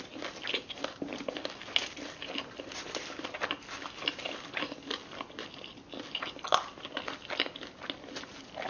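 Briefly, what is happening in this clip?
Close-up eating sounds of a person chewing and biting naan and chicken, with irregular small crunches and mouth clicks, several loud ones scattered through.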